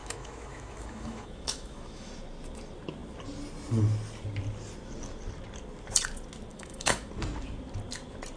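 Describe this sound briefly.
Close-miked eating of mutton curry and rice by hand: wet chewing and mouth smacks with many small sharp clicks. A few short low knocks stand out.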